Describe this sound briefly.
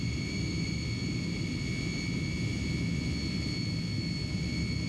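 Tupolev Tu-154M's rear-mounted Soloviev D-30KU-154 turbofan engines at takeoff thrust, heard from inside the cabin beside the engine. A steady loud roar with several high, steady whining tones above it as the airliner accelerates down the runway and lifts off.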